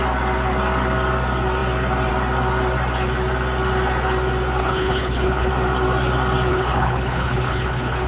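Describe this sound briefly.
Kubota tractor's diesel engine running steadily.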